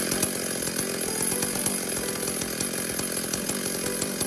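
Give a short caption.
Stihl MS382 two-stroke chainsaw engine idling steadily while its carburetor is adjusted with a screwdriver.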